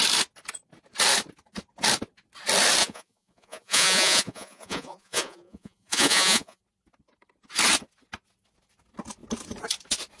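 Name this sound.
cordless drill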